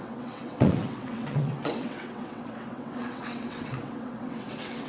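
Knife skinning a crocodile carcass on a stainless steel table: short rasps of the blade scraping between hide and meat, and a few dull knocks on the table, the loudest a little over half a second in. A steady hum runs underneath.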